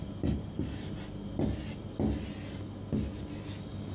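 Marker pen writing on a board: short scratchy strokes broken by about six light taps as the tip meets the surface.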